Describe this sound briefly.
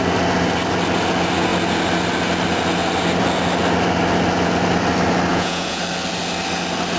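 Massey Ferguson 399 tractor's diesel engine running steadily as it pulls a forage harvester and silage wagon past.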